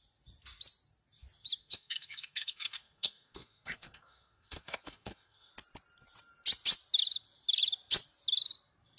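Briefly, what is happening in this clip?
Sunbird (kolibri ninja) singing vigorously.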